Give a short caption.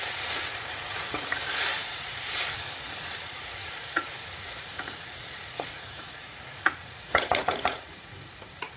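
Soaked rice and moong dal sizzling in hot ghee in a nonstick kadhai over a high flame while a wooden spatula stirs them.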